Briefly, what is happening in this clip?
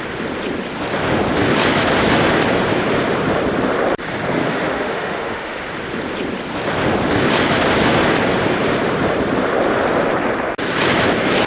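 Sea waves and wind buffeting the microphone, a loud, steady rushing that swells and eases.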